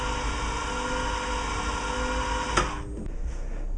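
Homemade antenna rotator, driven by a converted hand-drill motor through a gear drive, running with a steady whine during a bench test, then stopping abruptly with a click about three seconds in.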